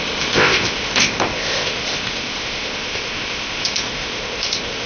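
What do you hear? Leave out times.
A few sharp clicks from a computer's mouse and keyboard.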